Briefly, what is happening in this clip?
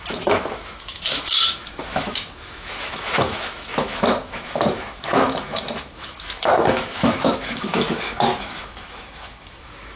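Metal bar clamps being handled and fitted to a glued-up wooden bass body: repeated metallic clinks and clanks of the steel bars and jaws.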